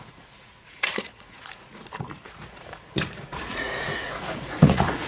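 Footsteps on a rubble-strewn staircase: several sharp knocks and crunches of debris underfoot, with a spell of scraping or rustling about three and a half seconds in. The loudest knock comes about four and a half seconds in.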